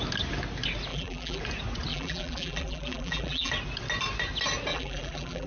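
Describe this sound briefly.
Sharp clinks, each with a short ring, in quick irregular succession.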